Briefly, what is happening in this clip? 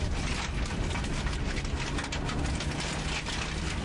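Suzuki Swift rally car at speed on a gravel stage, heard from inside the cabin: the engine running hard while gravel and stones rattle and clatter constantly against the underside and wheel arches.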